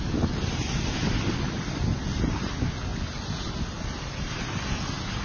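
Small waves washing in over a shallow sandy shore, a steady hissing wash of water, with wind buffeting the microphone as a low irregular rumble.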